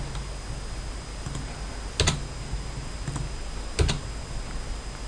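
A few separate, faint clicks of a computer keyboard and mouse as single keys are pressed, the two sharpest a little after two seconds and about four seconds in.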